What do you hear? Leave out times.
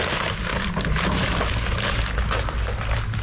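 A plastic bag rustling and crinkling as it is carried, with footsteps on grass.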